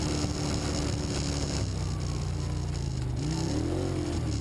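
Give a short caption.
Quad (ATV) engine running under way, heard from on board.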